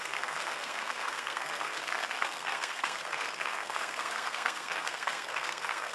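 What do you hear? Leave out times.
Audience applauding.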